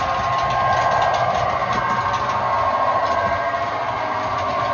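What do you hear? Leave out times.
Model trains running on a layout: the steady whine of their small electric motors, with the wheels running on the track.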